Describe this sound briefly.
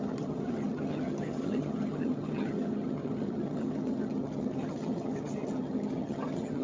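Steady drone of an airliner's jet engines and rushing air heard inside the passenger cabin during the climb just after takeoff, with a strong low hum.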